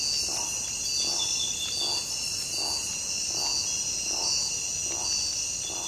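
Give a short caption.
Crickets chirping in a steady high-pitched chorus.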